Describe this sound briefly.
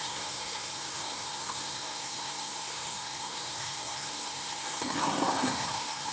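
Early-1960s Crane Sanuro urinal flushed by its Sloan foot-pedal flush valve.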